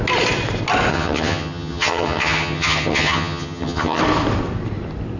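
Stage-combat steel blades clashing in a quick series of sharp strikes, each with a brief ring, about nine in the first four seconds; the strikes stop after that.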